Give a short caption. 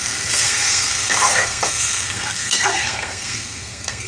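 Metal spoon stirring spiced potatoes in a pan of hot, sizzling liquid, with a steady sizzle throughout.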